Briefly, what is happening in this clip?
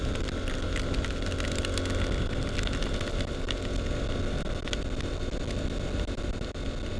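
Honda NC750X's parallel-twin engine running steadily while riding, with heavy wind buffeting on the microphone.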